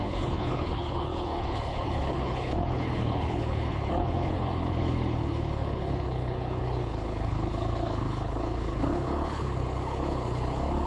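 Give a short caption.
Dirt bike engine running steadily under way.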